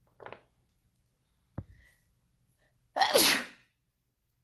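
A woman sneezes once, loudly, a little past the middle, with a falling voiced cry in it. Before it come a short faint breath and a single sharp tap about one and a half seconds in.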